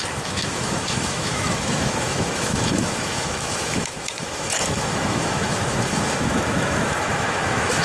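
Wind over the microphone and road noise from a moving bicycle, with scattered sharp clicks, two of them close together about halfway through. A steady hiss grows louder near the end.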